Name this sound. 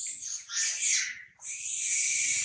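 monkey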